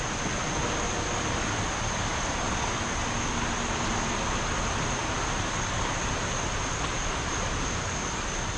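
Steady rushing of water flowing over the rocks of a shallow river.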